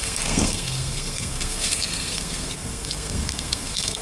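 Rosin flux crackling and sizzling under a hot soldering iron as a stripped copper wire end is tinned in a tray of rosin and solder, with a sharp click near the end.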